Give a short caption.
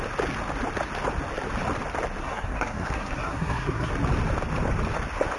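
Steady wind noise on a helmet-mounted camera's microphone, over the splashing of horses' hooves wading through shallow seawater.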